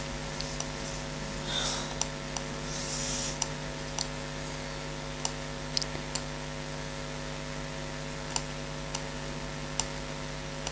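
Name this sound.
computer mouse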